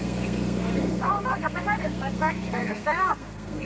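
Tour boat motor running with a steady low drone that drops away about three seconds in, with voices over it.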